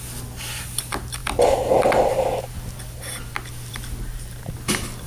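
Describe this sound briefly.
A cat batting a small wooden spoon around a woven fabric chair seat: scattered light taps and clicks of spoon and claws on the weave.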